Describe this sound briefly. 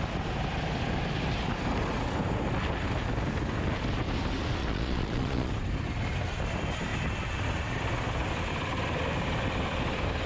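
Sodi rental kart's engine running at racing speed, heard from an onboard action camera. Its pitch shifts up and down as the driver lifts and accelerates.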